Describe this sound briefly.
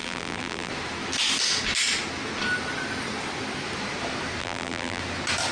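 Metal clicks and clacks of a Springfield M1A rifle being handled after reassembly.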